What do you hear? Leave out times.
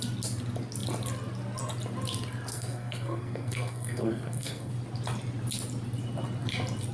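Close-up eating sounds: chewing and lip smacking, many small wet clicks scattered throughout, over a steady low hum.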